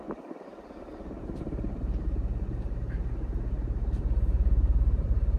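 Downdraft from a Minka Aire Spacesaver ceiling fan running on high, buffeting the microphone: a low, fast-pulsing rumble that builds from about half a second in.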